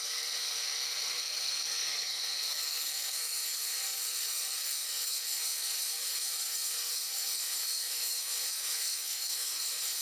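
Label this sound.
angle grinder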